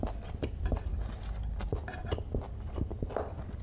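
Close-up mouth sounds of chewing a mouthful of spicy chow mein noodles: a run of short, wet clicks and smacks at an uneven pace, the sharpest about three seconds in.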